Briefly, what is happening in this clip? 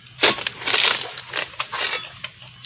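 A pole-mounted chisel blade chopping into the fibrous bases of oil palm fronds.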